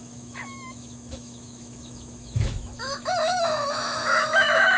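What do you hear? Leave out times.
Free-ranging chicken flock clucking.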